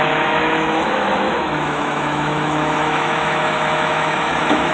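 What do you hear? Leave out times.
Bucket truck's engine and hydraulic system running steadily while the boom is moved, a hum of several even tones.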